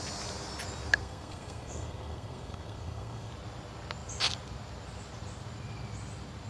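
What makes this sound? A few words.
insect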